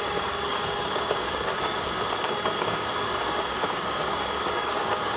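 Built-in burr grinder of a DeLonghi PrimaDonna S Deluxe bean-to-cup espresso machine grinding beans at the start of a brew cycle: a steady motor whine with crackle that winds down with a falling pitch at the very end.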